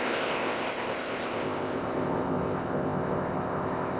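Steady rushing wash of ocean surf, with faint high chirps scattered through the first three seconds.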